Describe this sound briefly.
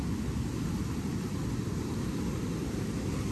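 Sea waves breaking on a beach.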